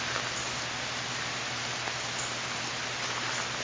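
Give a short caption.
Steady hiss of outdoor background noise, with a few faint short high chirps or ticks and a faint low hum.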